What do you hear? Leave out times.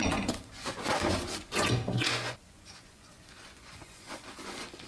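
Kitchen handling noises: a quick series of knocks and scrapes as a metal baking tin is handled.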